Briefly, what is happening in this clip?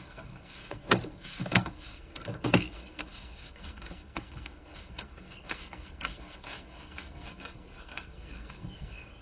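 A twin tub washer's drain hose and plastic fittings being handled and refitted by hand: a string of small clicks and rubbing.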